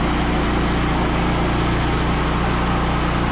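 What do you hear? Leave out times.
Frontier OS27 portable bandsaw mill running steadily, its small engine driving the band blade through an ash log.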